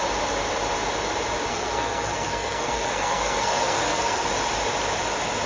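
Cooling fans of an LED photodynamic-therapy machine running steadily while its lamps are lit: an even hiss with a faint steady whine.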